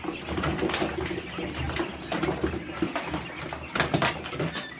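Quails making soft, low cooing calls, with frequent small clicks and rustles.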